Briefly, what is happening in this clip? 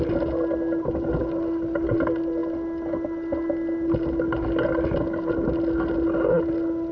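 Vibration carried through a spacewalker's helmet camera in the vacuum of space: a steady mid-pitched hum with a few fainter high tones, under irregular rubbing and knocks from the spacesuit and gloved hands moving.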